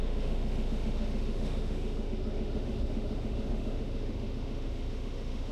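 Engine running steadily at idle close by, a low, even hum.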